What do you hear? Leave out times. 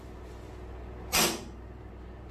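Sharp clicks from an oven's controls being set as it is switched on.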